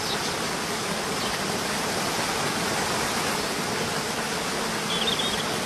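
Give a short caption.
Waterfall rushing.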